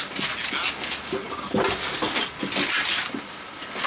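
Bang & Olufsen Beosound 9000 CD changer mechanism working: a string of irregular clicks mixed with short squeaky whirs.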